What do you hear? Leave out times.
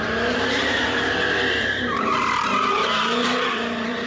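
Sports car doing donuts on a concrete parking deck, its tyres squealing continuously while the engine revs rise and fall.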